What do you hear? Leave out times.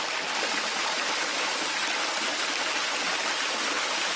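Spring water running and splashing steadily.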